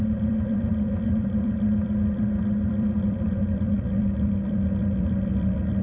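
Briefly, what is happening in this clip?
Steady hum and low rumble of a bicycle rolling along an asphalt road.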